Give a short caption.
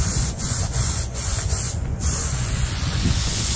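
Compressed-air spray gun with a siphon cup spraying paint: a steady hiss over a low rumble.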